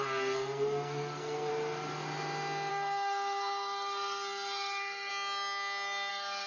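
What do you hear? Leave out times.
Workshop power tools in turn. First a sliding compound miter saw cutting a walnut board, a noisy hiss.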